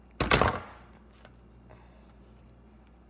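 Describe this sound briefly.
Handling noises as scissors snip the tip off a plastic piping bag.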